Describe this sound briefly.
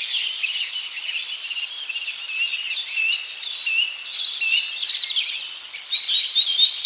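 A chorus of small songbirds chirping and trilling at once: many high, quick calls overlapping with no pause.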